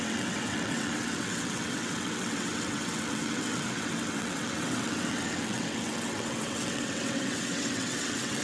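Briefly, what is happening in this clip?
Tractor engine and a pull-type forage harvester running steadily under load while cutting and chopping corn for silage: a continuous, even drone.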